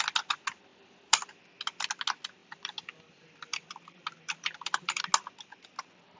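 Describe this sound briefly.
Typing on a computer keyboard: quick bursts of keystrokes separated by short pauses.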